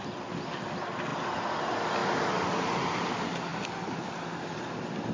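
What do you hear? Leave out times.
Road traffic passing: vehicles go by one after another, their noise swelling and fading.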